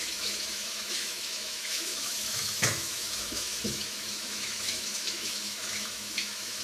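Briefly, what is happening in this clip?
Kitchen tap running steadily into a stainless steel sink while potatoes are rubbed clean by hand under the stream. Three sharp knocks are spread through it.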